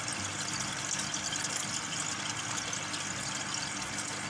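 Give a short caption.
Aquarium aeration running steadily: the low hum of an air pump under the fizz of bubbles rising from an air stone in the tank.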